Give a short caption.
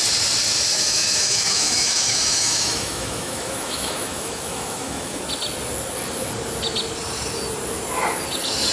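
A chorus of insects giving a high, hissing drone that switches on and off abruptly in long bouts.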